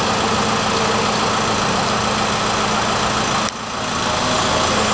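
Crane engine running steadily with a low, even hum. A single sharp click comes about three and a half seconds in, after which the sound dips and builds back up over a second or so.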